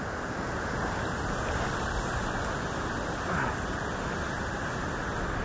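Waterfall rushing steadily, a continuous roar of falling water.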